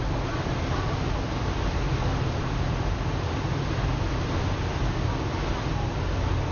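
Steady low rumble of a ferry's engines under a rush of wind and water, heard on board the moving ferry.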